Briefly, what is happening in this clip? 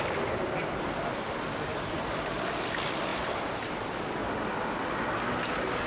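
Urban road traffic ambience: a steady hum of traffic with vehicles passing and a few brief clicks and knocks.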